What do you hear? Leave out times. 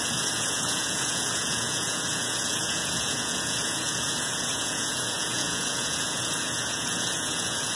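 Steady high hiss with no distinct sounds in it.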